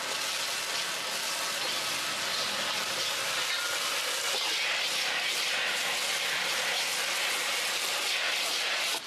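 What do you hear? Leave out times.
Food sizzling in a hot wok, with a metal spatula clanking and scraping against the pan.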